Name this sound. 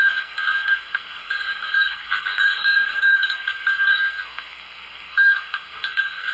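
dog bell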